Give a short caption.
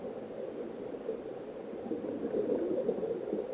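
Underwater recording of air bubbling out of sea-walker diving helmets.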